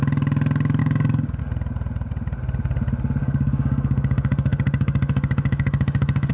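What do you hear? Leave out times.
Old-model Royal Enfield Bullet Electra 350's cast-iron single-cylinder four-stroke engine thumping steadily on the move. Its beat drops away briefly and picks up again a few times.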